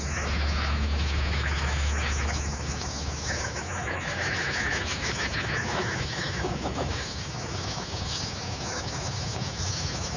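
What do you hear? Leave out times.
Steady hiss of a jet of water from a hose nozzle spraying onto a car's wheel and tyre and the concrete beneath.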